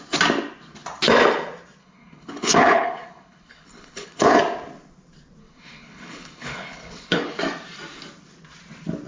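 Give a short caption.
Cleaver chopping a potato into chunks on a wooden cutting board.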